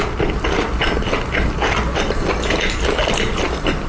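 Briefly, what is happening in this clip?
Close-miked chewing and mouth sounds of someone eating rice, seaweed soup seaweed and gondre (Korean thistle greens): a continuous run of small wet clicks and soft crunches.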